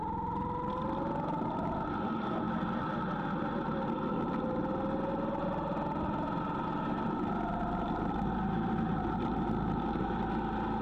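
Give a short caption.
Go-kart engine running hard and continuously, its pitch rising and falling again and again as it speeds up and slows down.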